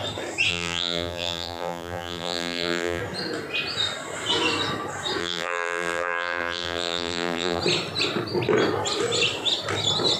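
Newly hatched chicken chicks peeping, a run of short high chirps that slide down in pitch, several a second. About five and a half seconds in, a louder rustle of the box being handled.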